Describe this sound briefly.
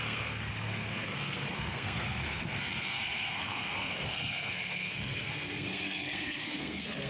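Twin-engine turboprop airplane on landing approach, passing low overhead.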